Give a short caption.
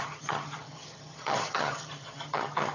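Chalk writing on a chalkboard: a quick series of short taps and scrapes as each stroke lands.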